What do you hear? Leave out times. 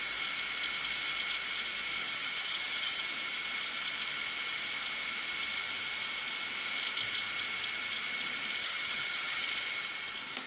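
Hot air rework gun blowing steadily over a BGA chip, a hiss with a high fan whine, heating the solder balls to reflow them during reballing.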